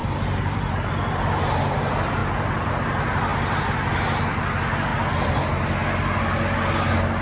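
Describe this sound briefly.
A car engine running steadily.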